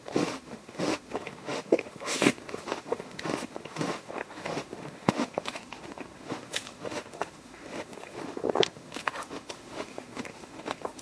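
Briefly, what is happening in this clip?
Close-miked chewing and mouth sounds of eating chocolate Oreo crumb cake with cream, with crunching of the cookie crumbs.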